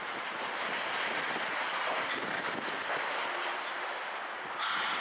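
Demolition of a concrete building by hydraulic excavators: a steady grinding clatter of breaking concrete and rubble, with sharper crashes, the loudest near the end.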